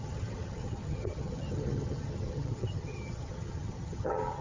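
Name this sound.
dog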